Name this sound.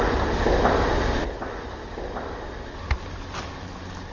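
rustle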